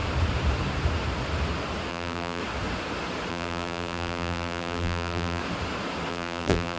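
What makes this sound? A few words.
rain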